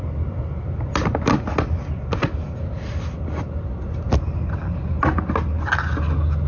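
A hand tapping and pressing on the hard plastic Shad top-box base plate: a scatter of sharp plastic taps and clicks, the loudest a pair a little past the middle, over a low steady rumble.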